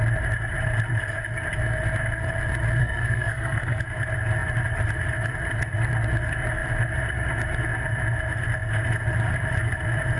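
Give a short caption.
Open-wheeled car's engine and tyres running steadily on a dirt road: an even drone that neither rises nor falls.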